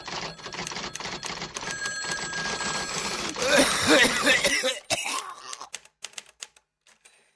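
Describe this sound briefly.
Rapid clatter of typing on keyboards.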